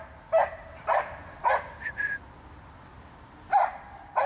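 Dog barking repeatedly up a tree at squirrels: four sharp barks about half a second apart, a short high whine, then after a pause of over a second two more barks.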